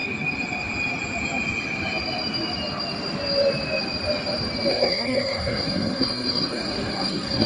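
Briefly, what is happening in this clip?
Moskva-2020 metro train pulling into the platform and braking.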